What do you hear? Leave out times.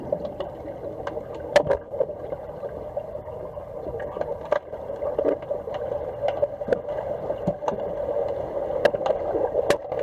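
Underwater sound of a swimming pool picked up by a submerged camera: a steady, muffled rushing with scattered sharp clicks and knocks, a few of them loud.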